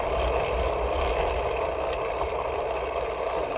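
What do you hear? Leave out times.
Steady wind rumble and tyre-on-asphalt noise picked up by a camera mounted on a moving bicycle's handlebars, with scattered short rattles as the bike goes over bumps.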